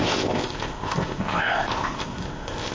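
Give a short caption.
Plastic bag of meatballs crinkling and rustling as it is handled, in several irregular bursts with small clicks between quieter pauses.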